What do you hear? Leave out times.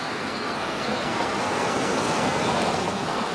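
A car driving past: its engine and tyre noise rise as it approaches, peak, and fade as it drives away.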